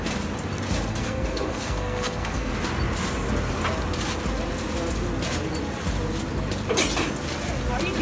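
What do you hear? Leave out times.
Food-stall kitchen noise at a hot griddle.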